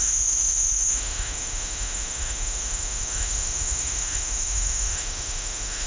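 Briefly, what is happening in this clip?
A chorus of cicadas making a steady, high-pitched buzz in a summer pine forest.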